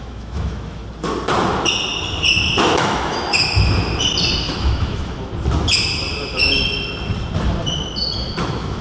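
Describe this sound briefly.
A squash rally: the ball cracks off racket and walls again and again, while court shoes squeak in short high chirps on the wooden floor. The hits echo in the enclosed court.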